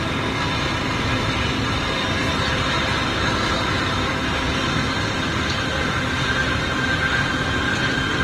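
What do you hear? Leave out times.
A steady mechanical drone and hiss with several faint, steady high whines.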